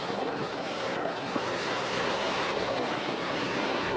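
Steady jet aircraft noise on an airport apron: a continuous even rush with a faint whine, holding the same level throughout.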